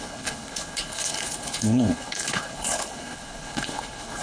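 Close-miked eating of crispy fried chicken: wet chewing and lip-smacking clicks, with one sharp crunch about two and a half seconds in. Just before the crunch comes a short, wavering hummed "mmm" through the mouth, the loudest sound here.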